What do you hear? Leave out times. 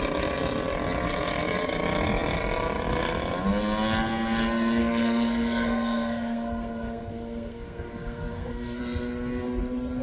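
Radio-controlled model airplane's piston engine running in flight.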